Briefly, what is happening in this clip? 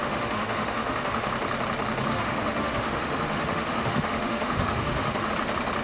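SamTrans transit bus running steadily at the curb.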